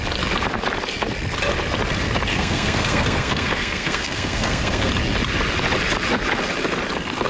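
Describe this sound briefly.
Wind buffeting the microphone over the rumble of a mountain bike rolling along a rough trail, with scattered clicks and rattles.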